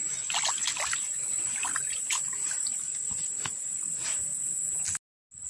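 Steady high-pitched chirring of crickets or similar insects, with scattered faint clicks and rustles. The sound drops out for a moment near the end.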